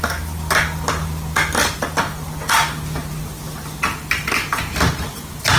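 Clicks and knocks of 3D-printed plastic parts being handled and pushed into place on a printer frame, irregular, with one louder knock near the end.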